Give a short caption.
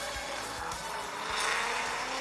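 Drift cars sliding under power: the engines rev up and down while the tyres squeal.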